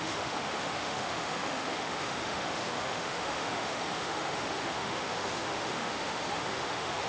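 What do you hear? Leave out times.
Heavy rain pouring steadily, an even hiss.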